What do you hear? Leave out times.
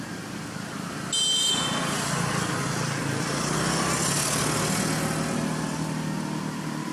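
Vehicles passing on a road, two of them swelling and fading by, with an engine tone rising slowly in between.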